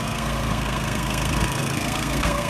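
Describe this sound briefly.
The motor of a hydraulic rescue tool's power unit runs steadily while a spreader is worked into a car door.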